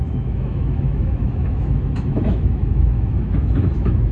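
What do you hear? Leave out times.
Tokaido Shinkansen Kodama train running, heard from inside the passenger cabin: a steady deep rumble with a few faint clicks.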